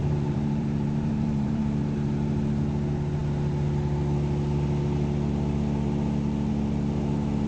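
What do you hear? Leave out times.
The Tecnam P2006T's twin Rotax 912 piston engines and propellers, heard inside the cockpit in flight as a steady drone.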